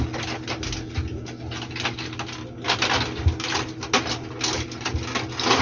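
Plastic toy cups, plates and cutlery rattling and clattering on a plastic toy tea trolley as it is pushed and handled, in a run of quick irregular clicks over a steady low hum.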